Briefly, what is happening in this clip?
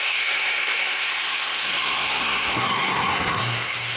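Jigsaw with a down-cutting blade sawing through laminate-faced board, the motor note shifting several times as it works along the line.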